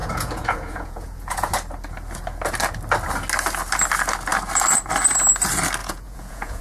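Small metal objects clinking and rattling in several short clusters, as when loose tools and parts are rummaged through and handled, with a brief high metallic ring about four and a half seconds in.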